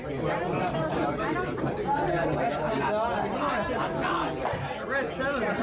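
Chatter of many teenagers talking over one another in a classroom, several voices overlapping without a break.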